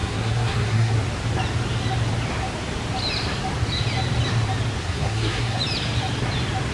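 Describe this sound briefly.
Birds chirping outdoors.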